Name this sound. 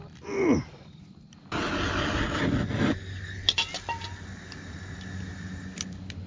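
propane torch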